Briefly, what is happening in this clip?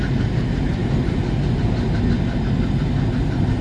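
Passenger coaches rolling slowly past, steel wheels running over the track.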